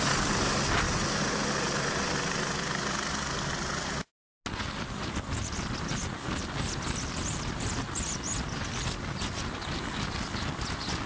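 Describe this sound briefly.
A Bell 206L-4 LongRanger IV helicopter hovering close by with a load on a long line: rotor chop and engine noise.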